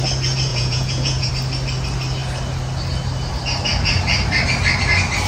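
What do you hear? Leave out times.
Rapid, high chirping from a small animal, in quick pulsed trills.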